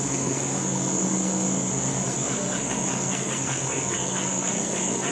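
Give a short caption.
A steady, high, continuous chorus of insects such as crickets over a low droning hum.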